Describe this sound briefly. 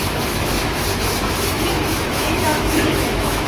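Steady rubbing and rustling noise on a handheld phone's microphone.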